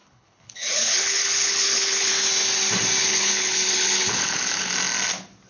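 AEG BS14 G3 Li cordless drill-driver whirring as it drives a 50 mm wood screw into a timber beam on torque-clutch setting five. The motor starts about a second in, rising briefly to a steady whine, and stops near the end.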